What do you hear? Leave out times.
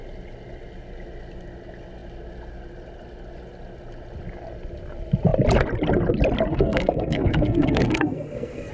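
Underwater sound heard through a scuba diver's head-mounted GoPro.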